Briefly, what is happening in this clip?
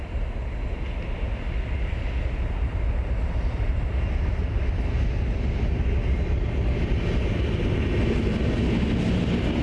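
Two Class 56 diesel locomotives, each with a Ruston-Paxman V16 engine, rumble deeply as they approach and pass.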